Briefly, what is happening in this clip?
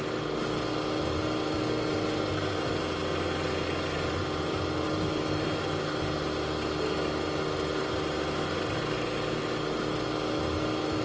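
A 1:10 scale model of a Burckhardt Compression reciprocating compressor running, giving a steady mechanical hum with several held tones.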